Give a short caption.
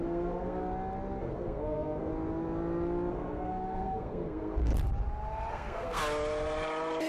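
Lamborghini Aventador SV's V12 accelerating hard through a Fi Exhaust valvetronic system. The note climbs in pitch and drops back at each quick upshift.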